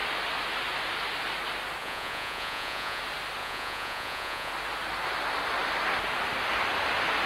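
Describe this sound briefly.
Ocean surf breaking on a sandy beach.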